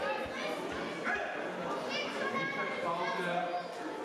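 Many voices chattering and calling across a large, echoing sports hall, with high children's voices rising above the murmur.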